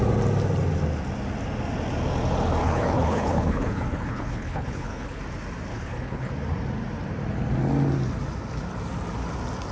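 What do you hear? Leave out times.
Road traffic beside a street: cars driving past, rising and falling in level as each one passes.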